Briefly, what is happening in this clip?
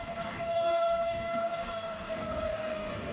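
Outdoor tornado warning siren wailing.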